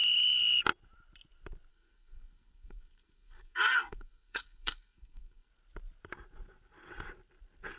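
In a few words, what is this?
whistle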